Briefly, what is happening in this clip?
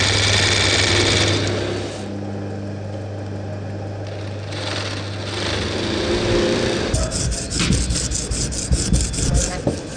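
Embroidery machine running steadily, its needle stitching fabric stretched in a hoop, with a low hum and a hiss.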